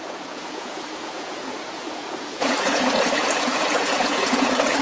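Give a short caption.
Small woodland stream running over stones.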